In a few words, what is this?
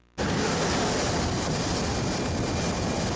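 airplane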